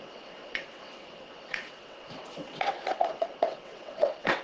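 Sharp clicks and crackles of plastic parts being handled: two single clicks about a second apart, then a quick run of clicks, with the two loudest near the end.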